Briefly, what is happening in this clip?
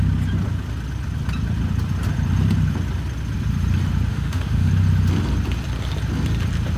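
Toyota Tacoma pickup's engine running at low revs while crawling over rocks.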